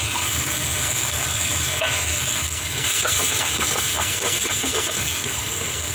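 Raw meat pieces sizzling quietly in spiced onion masala in a nonstick kadai. A steel spatula knocks once against the pan about one and a half seconds in, then scrapes and clicks as the meat is stirred and turned in the masala.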